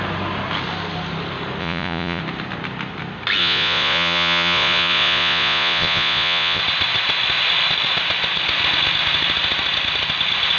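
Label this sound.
electric drill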